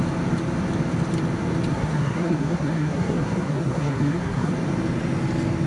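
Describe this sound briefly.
Cabin noise inside a Boeing 787-9 taxiing.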